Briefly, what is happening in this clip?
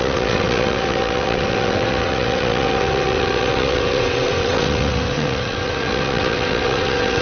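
The ferry New Koshiki's engines and shipboard machinery running at the quay, getting ready to cast off: a loud, steady drone with a constant hum over it.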